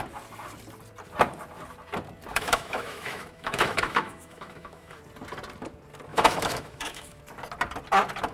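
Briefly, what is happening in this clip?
Irregular knocks, clunks and scrapes as the electric cooling fan shroud and radiator are wrestled up and out of the engine bay, catching on the parts around them.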